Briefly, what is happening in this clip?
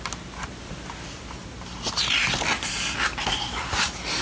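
Page of a hardcover picture book being turned by hand: a few soft clicks.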